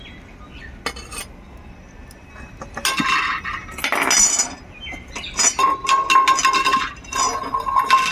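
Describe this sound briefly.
Stainless steel vessels and lids clinking, with a spoon scraping against steel as cooked rice is served into a steel tiffin box, in a run of irregular clatters.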